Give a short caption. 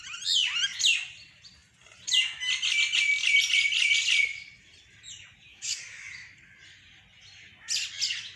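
A flock of mynas calling while feeding: short sharp notes and notes that slide up and down in pitch, scattered throughout.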